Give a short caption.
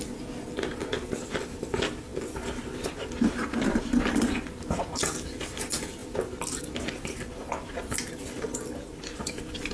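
A person chewing a mouthful of sauce-coated sushi roll close to the microphone.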